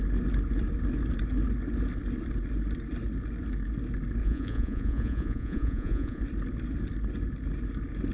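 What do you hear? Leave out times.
Steady low rumble of wind buffeting a bike-mounted camera and mountain bike tyres rolling over a rough, snow-patched dirt track.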